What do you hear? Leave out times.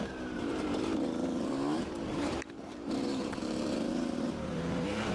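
Small dirt bike engine revving up and down repeatedly as it rides.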